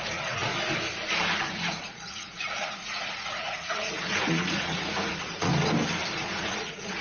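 Kitchen tap running into a stainless-steel sink while raw chicken hearts are rinsed by hand under it: a steady splashing of water, with a brief louder burst about six seconds in.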